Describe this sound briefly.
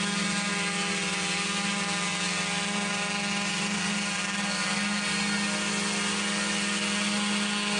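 Diatone White Sheep quadcopter's four 650 kV brushless motors and propellers humming steadily in flight, a low buzz with many overtones.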